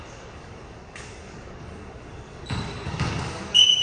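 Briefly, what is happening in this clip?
Gym sounds of an indoor volleyball game.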